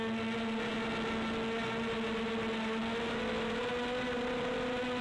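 Small 250mm quadcopter's motors and propellers whining steadily while hovering, heard up close by its own camera, the pitch wavering slightly a little after the middle.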